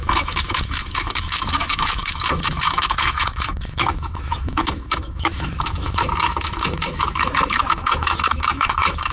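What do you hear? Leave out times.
Hand socket ratchet clicking rapidly and evenly as bolts are run in, with a few short breaks where the strokes pause.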